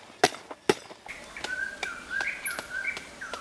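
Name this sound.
hoe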